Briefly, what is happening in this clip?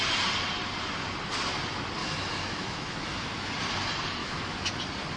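Steady noise of factory machinery, with bursts of rustling as plastic protective film on aluminium profiles is handled. A few sharp clicks come late on.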